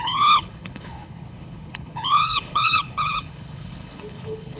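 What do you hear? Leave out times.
Baby long-tailed macaque calling.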